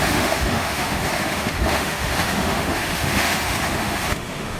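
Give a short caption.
Yellow Funnel Spring, a muddy hot spring, surging and splashing in its crater: a steady watery rush.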